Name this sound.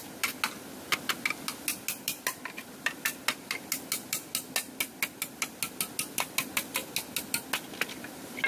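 bamboo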